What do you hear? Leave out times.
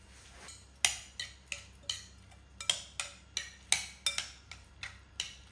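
Hard kitchenware clinking.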